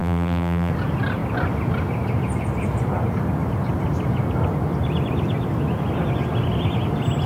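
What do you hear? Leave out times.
Outdoor ambience: a steady low rumble.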